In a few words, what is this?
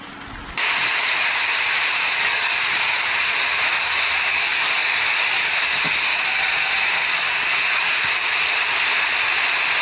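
water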